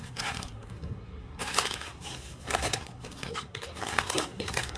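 Clear plastic packet crinkling and rustling as it is handled and opened, a run of sharp crackles that grows denser about one and a half seconds in.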